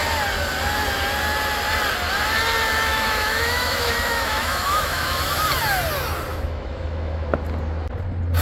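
Battery chainsaw cutting through a thick hardwood log, its motor whine wavering under load, then winding down in a falling glide about five and a half seconds in. A steady low hum runs underneath, with one sharp click near the end.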